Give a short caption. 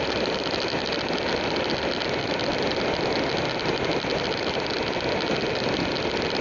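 Buell 1125R V-twin motorcycle engine running steadily at road speed, nearly buried under heavy wind rush on the bike-mounted microphone.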